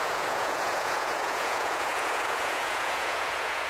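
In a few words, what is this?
ambient noise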